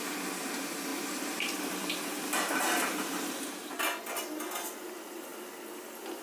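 Poori deep-frying in hot oil in a kadai, a steady sizzle, with a perforated steel skimmer clinking and scraping against the pan around two and a half seconds in and again between three and a half and four and a half seconds in. The sizzle grows quieter over the last couple of seconds.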